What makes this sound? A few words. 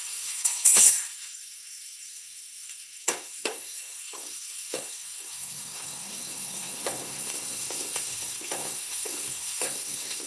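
frying onions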